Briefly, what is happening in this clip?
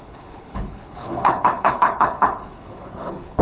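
Sharp knocking from work on newly fitted kitchen wall cabinets.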